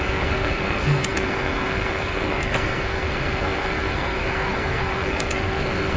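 Computer mouse button clicked three times, each click a quick double snap of press and release, as survey options are ticked. A faint steady hum runs underneath.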